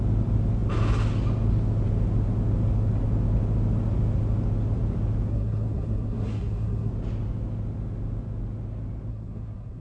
Berlin: Vermessungspunkt Friedel- / Pflügerstraße - Klangvermessung Kreuzkölln ::: 20.08.2010 ::: 01:31